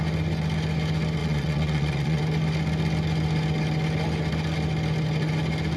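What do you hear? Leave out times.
2006 Orion VII diesel-electric hybrid transit bus running steadily, heard from inside the bus: a constant low engine tone that holds the same pitch throughout, with no revving.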